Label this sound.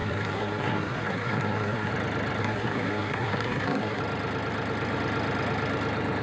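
tractor engine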